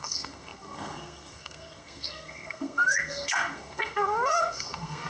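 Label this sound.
parakeet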